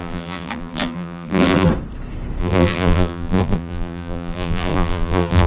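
A series of knocks and thumps as heavy stainless-steel scrap is handled and set down. The loudest comes about one and a half seconds in, with more clanks near the end.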